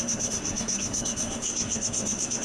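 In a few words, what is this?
needle file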